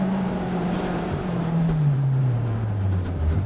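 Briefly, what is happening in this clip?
In-car sound of a VW Lupo race car's engine driven hard: the revs fall under braking for a slow corner.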